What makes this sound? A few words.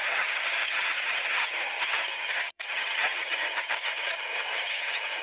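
ambient noise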